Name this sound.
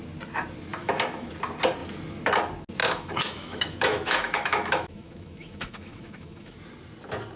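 bolts and wrench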